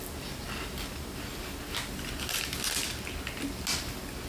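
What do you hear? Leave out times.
Crisp taro wafer cookie being bitten and chewed.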